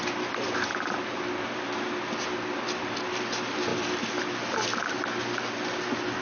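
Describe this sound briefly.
Four-week-old miniature pinscher puppies giving short high squeaks and yelps while they play.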